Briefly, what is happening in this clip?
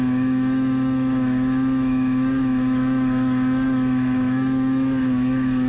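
Polaris snowmobile engine held at high, steady revs while ploughing through deep powder.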